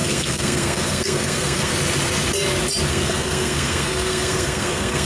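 Minced garlic sizzling in hot oil in a wok, a steady frying hiss. Three sharp clinks about a second in, then near the middle, as a steel bowl and utensil knock against the pan while soaked bean-curd-skin strips are tipped in.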